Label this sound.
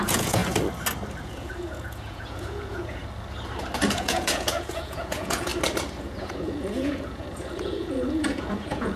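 pigeon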